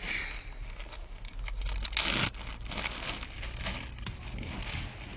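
Soft rustling and scratching from movement on a car's back seat, with a louder scrape about two seconds in, over a low steady hum.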